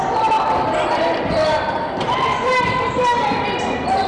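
A basketball being dribbled on a hardwood gym floor during live play, mixed with the voices of players and spectators.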